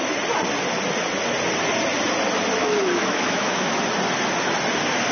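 Steady rushing of a waterfall, an even wash of falling water with no breaks.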